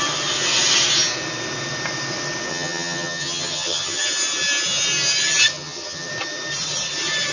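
Table saw resawing a walnut board on edge in repeated passes. The blade cuts in spells of rasping noise as the board is pushed in, with the saw still running between the cuts as the board is pulled back and fed again. Drying stress in the board pinches the kerf and binds the blade, so the kerf is recut over and over.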